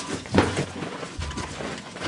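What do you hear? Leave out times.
Bamboo lath lattice and dried clay plaster of a traditional mud wall being torn out, clattering and crashing down in a run of sharp knocks.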